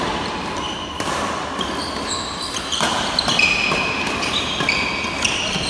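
Doubles badminton rally: sharp racket strikes on the shuttlecock and sports shoes squeaking on the court floor. The squeaks come thick and fast in the second half.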